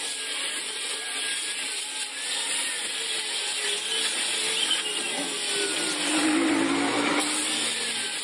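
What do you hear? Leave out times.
Handheld electric router running and cutting into the wooden lattice frame: a steady high motor whine over the rasp of the bit in the wood, the pitch wavering slightly under load.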